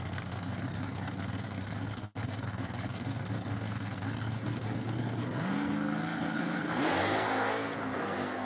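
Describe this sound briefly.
First-generation Chevrolet Camaro drag car's engine running at a steady idle while staging.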